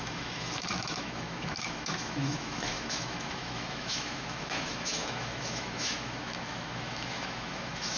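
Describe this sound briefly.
Rummaging through a bin of scrap wood and metal offcuts: pieces knocking, clunking and scraping against each other in scattered bursts.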